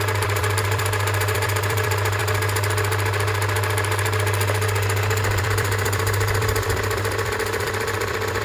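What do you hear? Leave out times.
Kodak Instamatic M66 Super 8 projector running steadily.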